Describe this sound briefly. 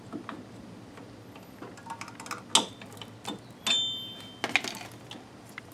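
Drum brake hold-down spring and retainer cup being worked onto the shoe's hold-down pin with a hold-down tool: scattered metal clicks and clinks, a few ringing briefly.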